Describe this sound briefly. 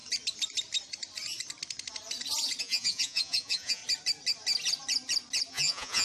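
Lovebird in ngekek, a long unbroken string of rapid, shrill chirps.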